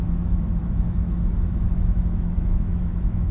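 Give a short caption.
Car cabin noise while driving.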